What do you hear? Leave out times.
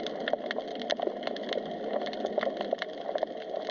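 Underwater ambience picked up by a submerged camera: a dense, steady crackling of many small clicks.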